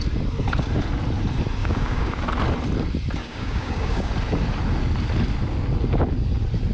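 Wind rushing over the camera microphone of a mountain bike ridden fast down a dirt trail, with scattered knocks and rattles from the bike over rough ground.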